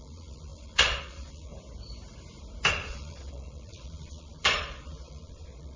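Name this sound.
tube roller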